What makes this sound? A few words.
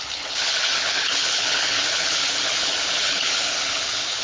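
frying food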